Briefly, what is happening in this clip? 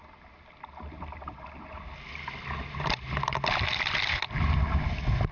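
Surf rushing and splashing against a sit-on-top kayak, with paddle strokes in the water.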